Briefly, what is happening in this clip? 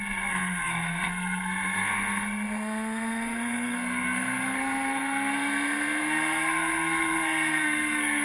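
Suzuki GSX-R750's inline-four engine heard from a camera mounted on the bike. Its pitch rises under acceleration and falls off when the throttle is closed, several times over.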